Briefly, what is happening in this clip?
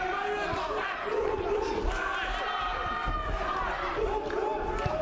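Boxing crowd shouting and yelling, many voices at once, in a large hall.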